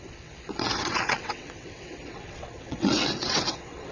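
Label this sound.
snow scraping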